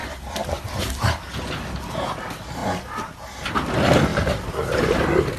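Dogs making low vocal sounds, with scattered knocks and scuffles; the sounds grow louder about two thirds of the way in.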